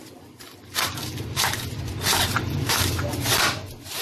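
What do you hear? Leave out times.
Kitchen knife chopping a cabbage finely on a plastic cutting board.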